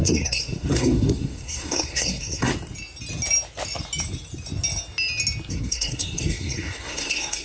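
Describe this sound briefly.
Bunches of bananas being handled and set down on a woven bamboo tray: soft rustling and handling with several sharper knocks, over a low rumble. Faint high-pitched chirps run in the background.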